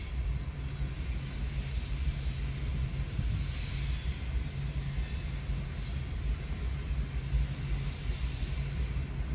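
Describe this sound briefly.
Freight train of coal hopper cars rolling past with a steady low rumble of wheels on rail. Short high-pitched wheel squeals come and go several times.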